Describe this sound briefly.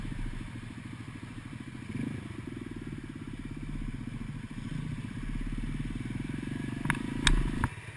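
Gio X33 140 cc pit bike engine running under way, its pitch rising and falling as the throttle opens and closes, with a few sharp knocks from bumps.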